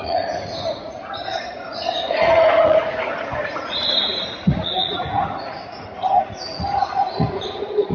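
A basketball bouncing on a hardwood gym floor, a few separate bounces in the second half, over voices and chatter echoing in a large gym. A brief high steady tone sounds about three and a half seconds in.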